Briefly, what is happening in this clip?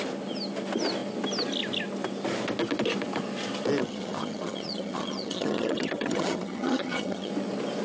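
A bird calling repeatedly in runs of short, quick descending whistles over a steady low hum.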